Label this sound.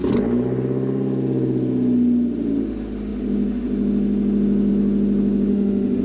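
car engine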